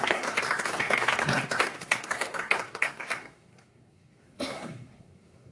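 Small audience applauding with hand claps, dying away about three seconds in. A short vocal sound, like a cough, follows near the end.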